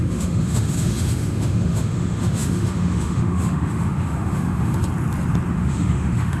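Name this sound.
armadillo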